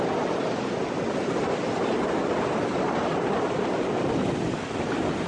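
Ocean surf: small waves breaking and washing up over wet sand at the shoreline, a steady rushing wash, with wind noise on the microphone.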